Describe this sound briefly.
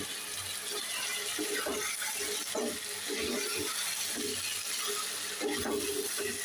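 A metal spatula stirring and scraping ridge gourd and potato pieces in a blackened karahi, in irregular strokes, over the steady sizzle of the vegetables frying in oil.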